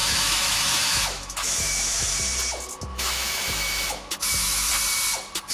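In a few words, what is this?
air wrench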